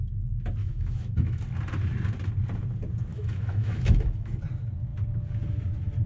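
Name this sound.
fishing gear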